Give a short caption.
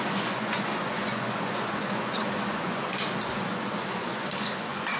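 A crutch clicking and knocking on a hard stone floor as a person moves about on it, with scattered sharp taps.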